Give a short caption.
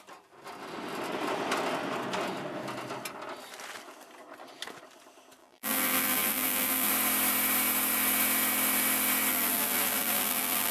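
Small band sawmill running and cutting through a log.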